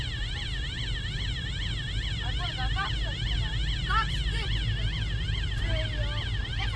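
A siren sweeping rapidly up and down without a break, heard from inside a moving minibus over its steady low engine and road rumble. Children's voices chatter briefly now and then.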